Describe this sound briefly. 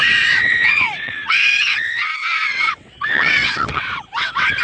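Two young women screaming and laughing on a reverse-bungee slingshot ride while it flings them through the air: long, high, wavering screams broken by short gasps and laughs.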